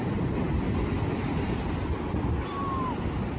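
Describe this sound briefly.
Ocean surf breaking near the shore and washing up the sand: a steady rushing wash, with wind buffeting the microphone underneath.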